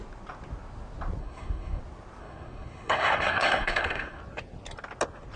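Steel collet block and three-jaw lathe chuck clinking as the block is set in and clamped. There are light scattered clicks, then about a second of metallic rattling and clinking about three seconds in, then a few sharp clicks near the end.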